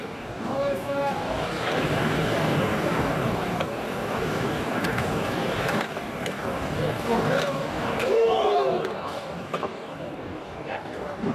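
Indistinct voices of people talking, loudest near the start and again around three-quarters of the way through, over a steady background hiss. Several sharp clicks are scattered through it.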